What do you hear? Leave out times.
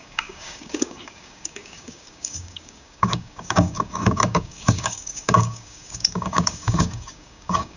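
Irregular plastic clicks, taps and scrapes of a small screwdriver and fingers working at the wiring connector and its locking tab on a VW Passat B6 window motor's control module.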